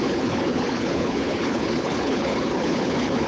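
Steady noise aboard a ship under way at sea: the engine's low hum mixed with water rushing past the hull.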